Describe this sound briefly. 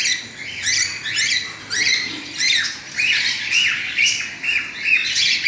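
Cockatiels calling.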